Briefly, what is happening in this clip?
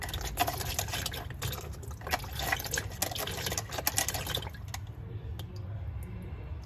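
Automatic transmission fluid pouring and dripping in thin streams from the Mercedes 722.9 transmission pan's drain hole into a plastic drain pan, the last of the fluid running out now that the plastic level-fill tube inside has been knocked loose.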